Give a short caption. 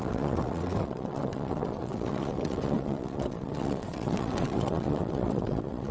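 Yamaha Mate moped riding along at steady speed, its small engine running under wind buffeting the microphone, with rattling and jolting from the rough, cracked road surface.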